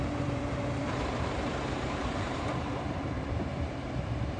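Aquatic weed harvester's engine running steadily with a low hum as its paddle wheel churns water. About a second in, the hum's tone drops out and a steady rushing noise carries on.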